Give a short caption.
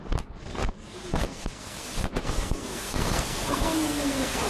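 A man giving a speech in Bengali into a handheld microphone. The sound is loud and rough.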